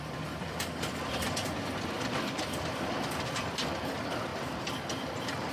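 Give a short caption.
Miniature railway train riding along the track.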